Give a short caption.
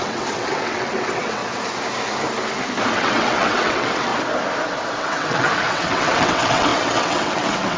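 Lionel postwar toy trains running on three-rail metal track: a continuous rumble and rattle of small metal wheels on the rails, rising and falling in level as the cars pass.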